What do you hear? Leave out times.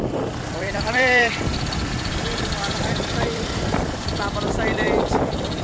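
Steady rumble of a vehicle driving along a gravel farm road, heard from on board in the open air.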